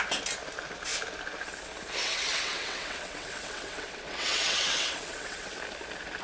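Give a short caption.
Handheld garment steamer hissing.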